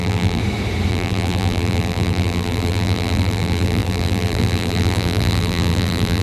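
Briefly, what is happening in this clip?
Diesel-electric locomotive No. 4043 hauling passenger coaches slowly past.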